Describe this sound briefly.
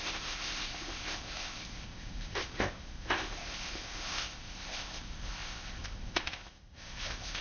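Plastic bubble wrap crinkling and rustling as it is pulled and handled, with many sharp crackles and brief pauses.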